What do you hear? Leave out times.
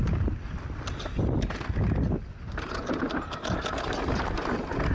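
Electric mountain bike ridden fast down a dirt trail: a steady rush of tyres on dirt with the chain and frame rattling and clattering over bumps, and wind buffeting the microphone throughout.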